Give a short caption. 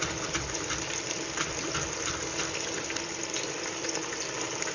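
Eggs and tomato slices frying in oil in a pan: a steady sizzle, with a few scattered knocks.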